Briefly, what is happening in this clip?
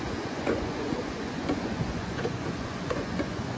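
River water rushing over rocks, a steady noise, with a few light clicks and knocks scattered through it.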